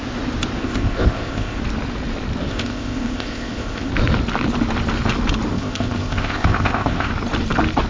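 Mountain bike rolling fast down a dirt trail: steady tyre noise over dirt and rock, with wind rumbling on the microphone. The bike gives sharp rattles and clicks over bumps, busier in the second half.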